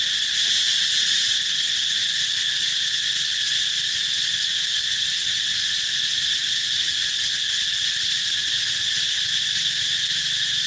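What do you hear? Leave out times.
A steady chorus of insects: a continuous high-pitched drone that holds at the same level throughout.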